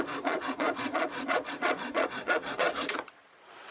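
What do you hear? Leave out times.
Hand saw cutting through wooden cladding boards, in several runs of fast back-and-forth strokes with short pauses between them.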